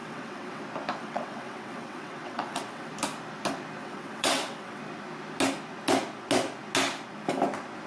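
Small metal crab hammer striking a cooked mud crab claw on a plastic cutting board to crack the shell: about a dozen sharp knocks. The first few are light taps. The heaviest blows come from about four seconds in, with four in quick succession.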